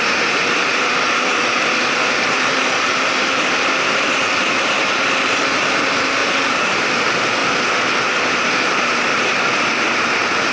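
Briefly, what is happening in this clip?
Motorcycle engine pulling under acceleration at highway speed, its note rising slowly through most of the stretch, under heavy, steady wind rush on the microphone.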